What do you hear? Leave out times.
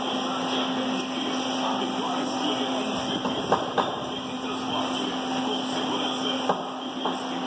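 Fabric laminating machine with a conveyor belt running steadily, with an even mechanical hum and a steady low tone as fabric feeds over its rollers.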